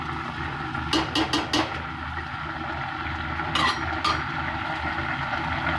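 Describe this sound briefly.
Metal spoon clinking and scraping against the rim and sides of an aluminium pressure cooker as soaked chana dal is spread over chopped vegetables.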